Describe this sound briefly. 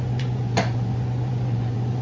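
A steady low hum of room background noise.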